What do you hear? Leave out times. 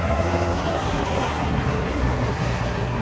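Motor vehicle running with a broad rush of road and wind noise.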